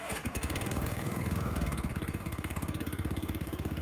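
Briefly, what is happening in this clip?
Engine of an Asia AMC 880SM walk-behind cultivator: a click.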